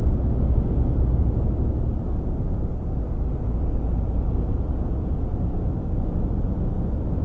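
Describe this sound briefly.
Inside the cab of a Mercedes Actros 1848 truck at motorway cruise: its straight-six diesel drones steadily under tyre and road noise.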